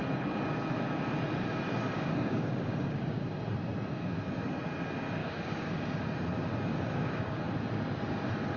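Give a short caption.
Boeing 737-800 BBJ2 climbing out after takeoff: steady noise of its twin CFM56-7B turbofan engines, with several steady whining tones over the broad jet noise.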